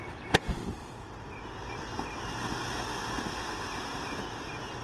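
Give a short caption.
Cannon Brand Red White Blue smoke firework burning.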